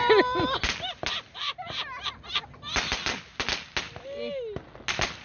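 Fireworks going off in a string of sharp, irregular cracks and pops, with excited voices between them.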